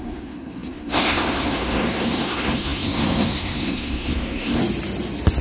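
Aerosol spray can hissing in one long continuous spray that starts suddenly about a second in and slowly weakens, with a thump near the end.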